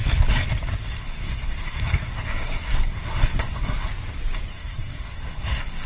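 Spinning rod and reel being worked under a fish's pull: a low rumbling handling noise with irregular light clicks and knocks.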